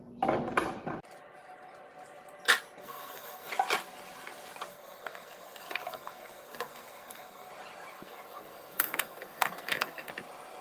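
Kitchen tap running water into a plastic container as it is rinsed at the sink, a steady hiss broken by sharp knocks and clatter of the plastic being handled. There is a flurry of louder knocks near the end as the container is put down.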